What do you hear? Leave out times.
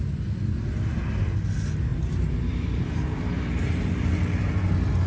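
Pickup truck engine pulling hard up a steep sand dune.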